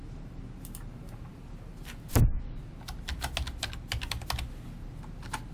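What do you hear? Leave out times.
Typing on a computer keyboard.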